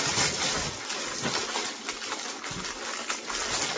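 Thin clear plastic bag crinkling and rustling in irregular crackles as it is pulled open and off a bicycle helmet.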